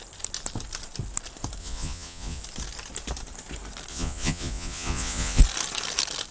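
Icicles along a wooden deck railing being snapped and knocked off by hand: a run of sharp clicks and snaps, with a louder knock about five seconds in and a crinkly rustle just after it.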